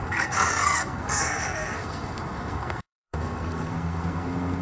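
Bantam rooster, wearing a velcro no-crow collar, crowing once for about two seconds, the call ending in a falling note. A short dropout follows, then a low steady hum.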